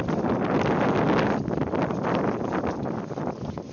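Wind buffeting the microphone, loud and uneven, easing slightly near the end.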